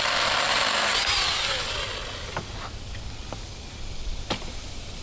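Cordless mini chainsaw running as it cuts through brush, its motor cutting off about a second in and winding down with a falling whine. After that come a few sharp snaps and knocks of sticks being handled.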